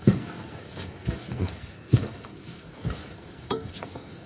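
Wooden spatulas knocking and scraping against a frying pan as flatbread dough is worked in it, about six irregular taps.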